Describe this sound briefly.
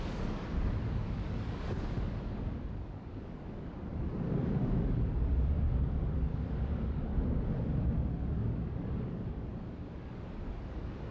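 Sea waves surging into a rock sea cave: a loud, continuous rushing wash that swells and ebbs several times.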